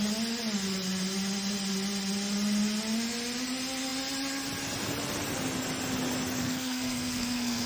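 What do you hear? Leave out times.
Portable in-situ crankpin grinding machine running on the crankshaft of a MAN B&W 5L16/24 engine: a steady motor whine over a hiss.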